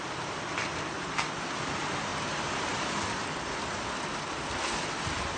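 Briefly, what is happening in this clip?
Heavy rain falling steadily onto a brick-paved patio and lawn.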